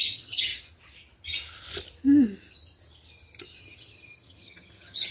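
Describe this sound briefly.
Repeated short slurps of curry laksa noodles and broth, coming in quick clusters with brief pauses between them.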